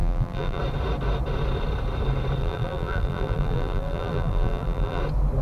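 Steady low engine and tyre rumble of a car driving in slow traffic, heard from inside the cabin.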